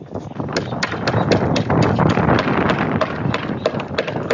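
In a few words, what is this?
hammer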